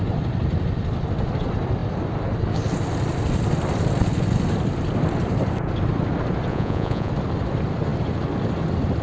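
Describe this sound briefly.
Motorcycle ridden over a rough dirt road.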